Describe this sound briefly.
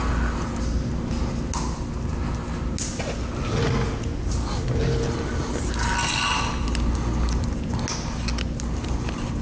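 Handling noise of clips being fitted onto hoses and a pump power cable: a few sharp separate clicks.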